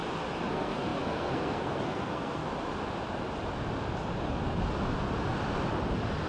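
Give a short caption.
Small waves washing onto a sandy beach, a steady surf noise that swells and eases gently, with wind buffeting the microphone.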